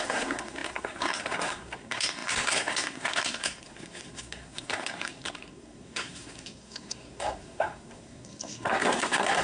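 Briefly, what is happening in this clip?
Boiled chickpeas tipped from a crinkling plastic bag into a Bosch food processor's plastic bowl, with many short rattles, knocks and clatters of the bowl and lid being handled.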